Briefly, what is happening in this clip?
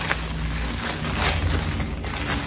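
Clear plastic clothing polybag crinkling and rustling in the hands as it is opened and the garment is pulled out, in irregular bursts over a low steady hum.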